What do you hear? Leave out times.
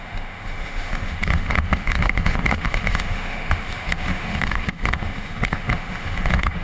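Mountain bike ridden fast down a rocky dirt trail: the bike rattling and knocking over stones and roots, tyres on loose dirt, under a heavy rumble of wind on the camera microphone.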